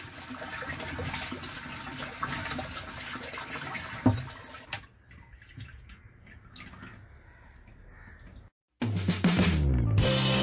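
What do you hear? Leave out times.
Water gushing into a plastic storage tank from its inlet, switched on and off by a float-switch-controlled solenoid valve.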